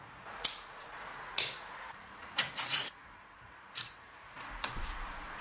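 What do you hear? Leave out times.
Hand-tool and part handling on a hydraulic bicycle brake.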